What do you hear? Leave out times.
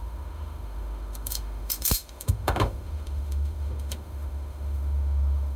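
Scattered sharp clicks and snaps of hand tools and wire being handled on a wooden bench, including a crimping tool pressing a ferrule onto a wire.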